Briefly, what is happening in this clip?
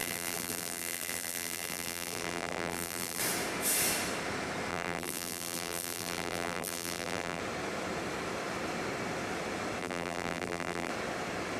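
Metal lathe running steadily while turning a metal air-hose nipple, with repeated stretches of high scraping hiss as the cutting tool is fed into the work.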